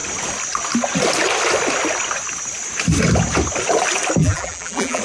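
Water sloshing and splashing against a canoe, with a few irregular soft knocks, under a steady high hum.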